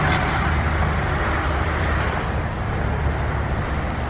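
A motor vehicle running, a steady low engine rumble with road or wind noise over it.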